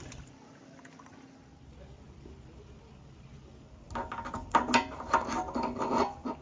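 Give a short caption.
Water scooped from a plastic bucket with a plastic measuring jug.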